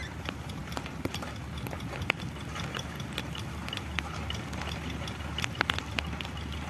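Two-wheel hand tractor's single-cylinder diesel engine running with a steady low chug, heard from a distance, under irregular sharp metallic clacks from its iron cage wheels rolling along a dirt track.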